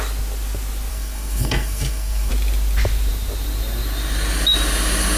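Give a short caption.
A few light knocks and clicks of tools being handled.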